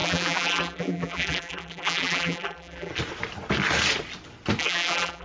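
Striped gift wrapping paper being torn off a cardboard box in a series of quick rips, about five, with a brief low bump near the end.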